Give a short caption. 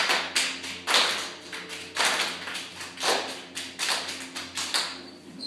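A student drill team's percussion routine.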